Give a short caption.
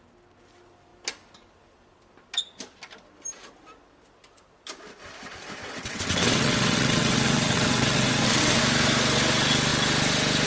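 A few knocks.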